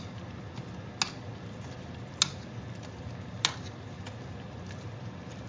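Cooked grapes being mashed in a pan with a hand masher: four sharp clacks roughly a second apart as the masher strikes the pan, over a low steady hum.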